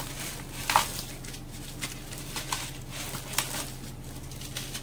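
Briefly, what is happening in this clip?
Sand-cement mix crumbled and squeezed by hand over a tub of water: gritty crunches and soft patter as crumbs drop into the water.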